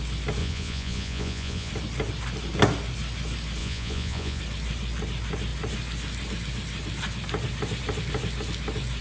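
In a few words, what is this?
scrubbing pad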